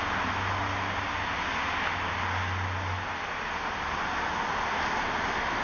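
Steady car and traffic noise: a car engine running close by, its deep hum easing off about three seconds in, over a constant road noise.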